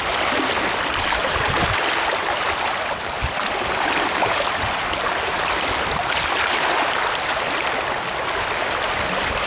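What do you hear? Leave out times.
Sea water washing and splashing around shoreline rocks.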